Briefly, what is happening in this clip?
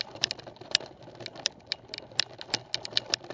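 Mountain bike rattling down a rough dirt trail: irregular sharp clicks and knocks from the bike jolting over the ground, over a low steady rumble of tyres on dirt.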